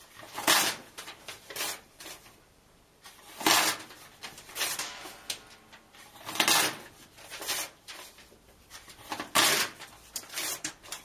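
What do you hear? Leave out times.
Book pages being ripped out and torn in half.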